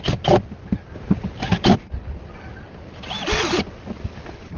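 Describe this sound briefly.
Cordless drill-driver run in several short bursts, driving screws to fix a metal ball-bearing drawer slide to a plywood cabinet side.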